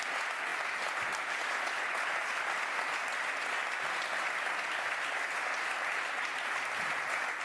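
An audience clapping steadily: dense, even applause that holds at the same level throughout.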